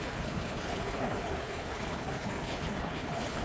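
Steady machinery noise from an amphibious excavator running a Dragflow HY85B hydraulic dredging pump, with a low rumble and a faint whine, as slurry gushes from the pump's discharge hose.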